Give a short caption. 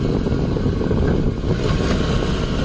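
Maruti Gypsy's four-cylinder petrol engine running at low speed as the vehicle is reversed and turned.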